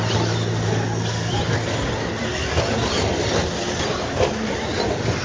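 Electric Traxxas Slash RC short-course trucks racing on an indoor carpet track: faint rising motor whines and tyre noise over a noisy hall bed. A steady low hum cuts out about one and a half seconds in.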